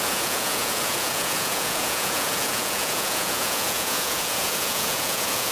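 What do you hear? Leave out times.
Waterfall: white water pouring down over smooth rock slabs, a loud, steady rushing with no break.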